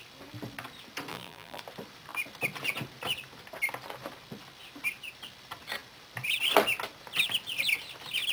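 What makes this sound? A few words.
chicks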